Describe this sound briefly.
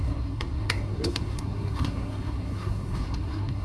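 Scattered small clicks, taps and scrapes of a small screwdriver and metal drive casing being handled, as the mounting bracket is worked off a laptop's slim optical drive, over a steady low hum.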